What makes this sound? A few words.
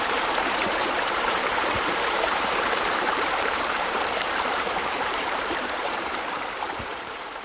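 water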